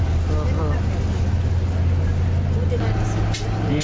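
Steady low drone of a coach's engine and road noise heard inside the moving bus, with faint talking early on; the drone shifts a little about three seconds in.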